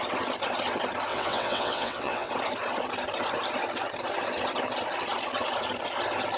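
Aquarium aeration bubbling steadily, a stream of air bubbles rising through the tank water.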